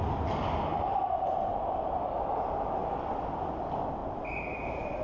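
Ice hockey rink ambience: a steady loud rumble with a few brief knocks early on, and a short steady high tone starting about four and a half seconds in.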